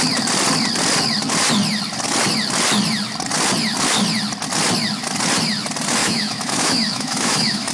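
Supercharged 510 cubic-inch Big Chief V8 hydroplane race engine with a Kobelco 14-71 blower, running on a test stand through open exhaust stubs with an even pulsing beat about twice a second and no big swells in level.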